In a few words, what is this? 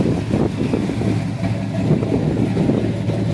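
truck engine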